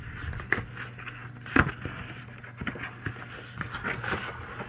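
Packaging rustling and crackling with a few scattered knocks, the loudest about two seconds in, as a chainsaw bar is pulled out of its packaging.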